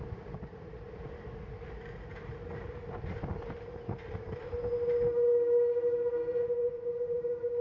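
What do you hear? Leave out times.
Paris Métro train in a tunnel, running with a low rumble that builds as it gathers speed.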